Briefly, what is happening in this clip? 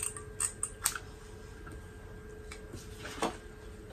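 Paper being handled.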